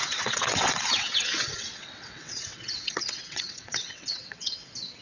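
Footsteps rustling and crackling through dry fallen leaves and twigs, stopping about one and a half seconds in. Then quiet woodland with small birds giving short, high, falling chirps, repeated many times.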